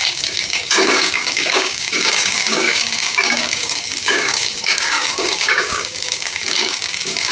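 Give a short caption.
Ginger paste and spices crackling and sizzling in ghee in a steel pan.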